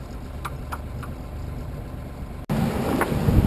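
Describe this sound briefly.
A small sailboat's engine runs steadily at low revs while motoring.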